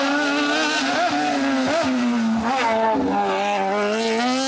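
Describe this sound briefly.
Rally car engines revving hard through the gears, the pitch climbing and falling with each shift and lift.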